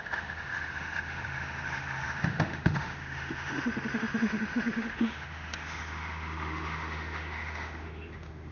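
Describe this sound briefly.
RipStik caster board's wheels rolling over rough asphalt.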